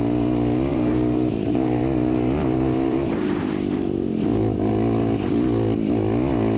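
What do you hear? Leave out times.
Off-road vehicle's engine heard on board while driving over sand.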